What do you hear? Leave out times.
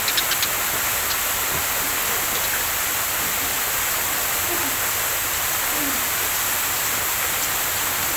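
A steady outdoor hiss.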